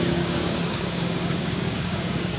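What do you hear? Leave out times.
Steady background hiss with a low, wavering hum under it.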